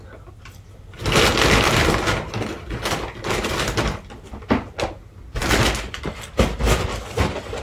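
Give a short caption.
Brown paper takeaway bag rustling and crinkling in several bursts as food is taken out of it.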